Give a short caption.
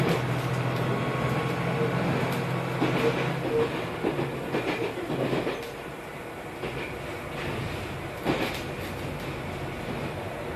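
KiHa 201 diesel railcar running.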